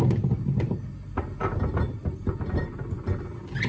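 Hands handling green plums in a bowl and dropping them into a glass jar: a few scattered light knocks and clinks over a low rustle of handling.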